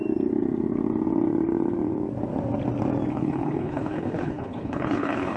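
A motor vehicle engine running steadily close by, amid street noise. A broader hiss swells about four and a half seconds in.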